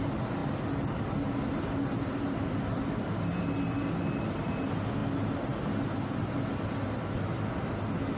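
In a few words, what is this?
ship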